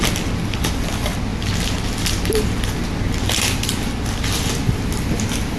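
A small pack of cards and its wrapper being handled: soft rustling and crinkling in short bursts, the sharpest nearly three and a half seconds in, over a faint steady hum.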